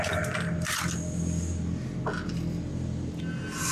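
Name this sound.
rifle gunfire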